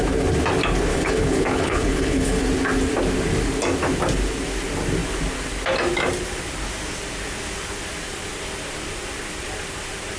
Rue du Moulin, Lugy, France - Moulin de Lugy - Intérieur
Moulin de Lugy - côte d'Opale
Roue Hydraulique
ambiance intérieure.
Hauts-de-France, France métropolitaine, France, 18 July 2019, 11:00